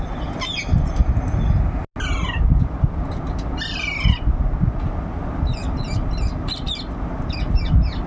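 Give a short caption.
Rose-ringed parakeet calling in bursts: sharp falling squawks and fast runs of clipped chirping notes.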